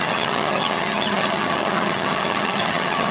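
Street ambience: a steady low hum with small birds chirping now and then.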